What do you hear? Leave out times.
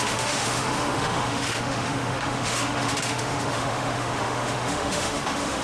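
Steady low mechanical hum with a faint high tone above it, under scattered light clicks and taps.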